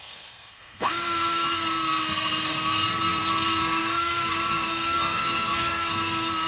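Hand-held die grinder starting up about a second in and then running at a steady high speed as it cuts into the aluminium exhaust port of a Mazda rotary engine's rotor housing, blending the port's edge into the Inconel exhaust sleeve.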